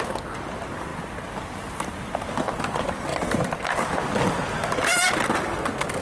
Rose Walk, The Level, Brighton, Vereinigtes Königreich - Brighton - The Level - Skater Park
In Brighton at the Level - a public skater park - the sounds of skating
soundmap international:
social ambiences, topographic field recordings